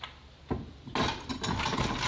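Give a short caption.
Kuat Piston Pro X hitch bike rack being pushed into a 2-inch trailer hitch receiver: a thud.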